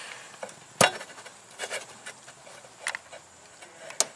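Hands working the plastic electrical connector off a fuel pump module: scattered clicks and knocks with rubbing, a sharp click about a second in and another near the end.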